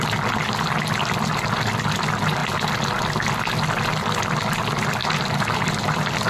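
Fish curry bubbling in a wok: a steady bubbling of many small pops, with a low steady hum beneath.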